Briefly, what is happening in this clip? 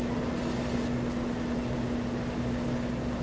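Steady background hum with a constant low tone, unchanging throughout.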